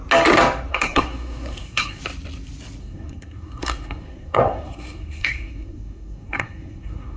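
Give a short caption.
Scattered plastic clicks and knocks from a Baseus handheld cordless car vacuum and its flexible hose attachment being handled and pulled apart; the vacuum is switched off.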